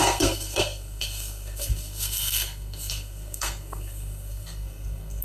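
A tablespoon clicking three times in quick succession against a bowl about half a second in, then fainter scattered taps, as sweet juice is spooned over a sponge cake layer to soak it.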